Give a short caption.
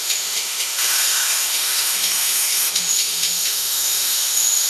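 Makita abrasive cut-off saw cutting through 30x20 mm rectangular steel tube, the disc grinding through the metal with a loud, steady hiss.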